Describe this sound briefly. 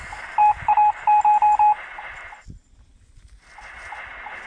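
Three bursts of radio-like static, each carrying a run of short beeps in an uneven, Morse-code-like pattern, with short quiet gaps between the bursts.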